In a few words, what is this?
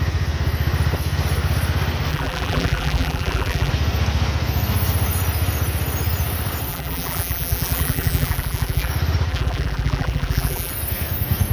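vehicle horn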